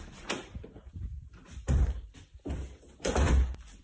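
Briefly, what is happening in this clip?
A run of irregular dull knocks and thumps.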